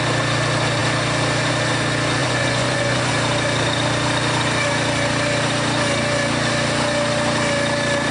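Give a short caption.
All-terrain vehicle engine running steadily at an unchanging pitch.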